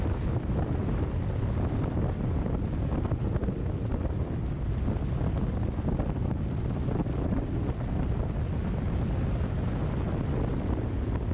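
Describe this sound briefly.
Wind buffeting the microphone over a steady low rumble from a moving vehicle on the road.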